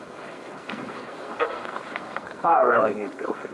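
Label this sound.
voice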